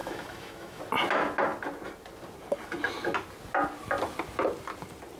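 A steel screwdriver clicking and scraping against a Bosch washing machine's heating element and its mounting as it is prised out of the tub: a string of irregular sharp metallic clicks and knocks. The element is stuck solid in its seal.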